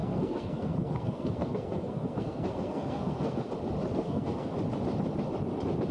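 Passenger train running along the track, heard from inside the carriage: a steady low rumble of wheels on rails with faint rail clatter.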